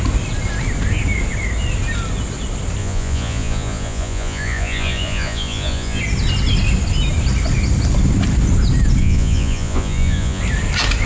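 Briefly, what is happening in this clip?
Guinea pigs feeding, with scattered short high chirps and small clicks over a steady low rumble and a faint steady high whine.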